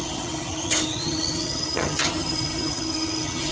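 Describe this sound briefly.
Steady electrical hum of a powered automatic screen printing machine, with soft rustles and clinks as gloved hands fit a metal bottle-holder arm.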